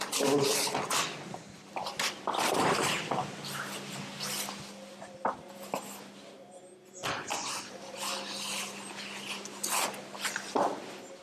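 Two grapplers in cotton kimonos running through a takedown to the mat: the gi fabric rustles, feet shuffle on the mats, and a few sharp thuds land through the sequence.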